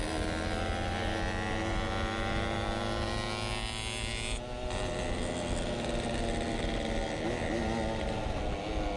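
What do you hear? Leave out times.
Yamaha RX-King two-stroke motorcycle engine running under way, its pitch climbing and falling as the throttle opens and closes.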